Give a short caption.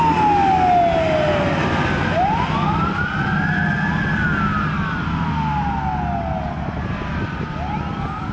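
Sirens of fire apparatus, a fire engine and a ladder truck among them, wailing as they pull out on a call: several wails rising and falling, overlapping out of step with one another.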